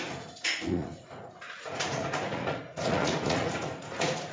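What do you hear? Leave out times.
A few knocks and clicks as hands work at a gas geyser's knobs and hose fittings.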